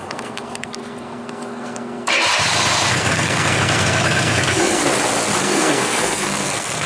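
A four-wheeler (ATV) engine cranks for a few seconds, then catches suddenly and keeps running loudly and steadily. It started without choke on a freshly adjusted carburetor.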